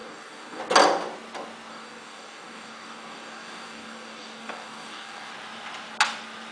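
Desktop PC running with a steady hum from its fans, with a loud clatter about a second in as the metal side panel of the case is handled and swung open, and a sharp click near the end.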